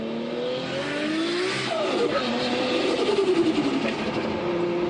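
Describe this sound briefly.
Car engine accelerating hard, heard from inside the cabin.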